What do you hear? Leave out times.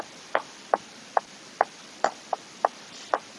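Stylus clicking against a tablet screen while handwriting.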